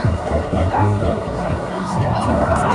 Waterloo Bridge South Bank (Stop N), South Bank, London, UK - Extinction Rebellion easter 2019: police helicopters and gongs
Large demonstrations often create strange surreal moments and the extinction rebels are particularly inventive. Three large Chinese gongs have been brought to Waterloo Bridge to add to the trees, plants, beautiful coloured paper insects and everything else. Their sound blends with the people, bass sound system and police helicopters overhead.